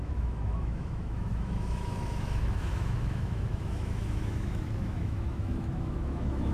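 Motor scooters riding past, their small engines running over a steady low traffic rumble.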